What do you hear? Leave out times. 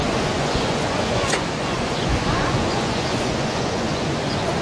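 Steady low rumble and hiss of a tugboat's diesel engines and propeller wash churning the canal water.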